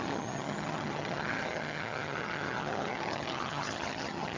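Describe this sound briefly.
Many dirt bike engines running together, revving up and down as the bikes climb a steep dirt slope under load.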